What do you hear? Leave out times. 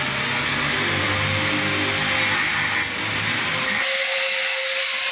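Handheld angle grinder running, its disc grinding against a workpiece with a harsh, steady whine.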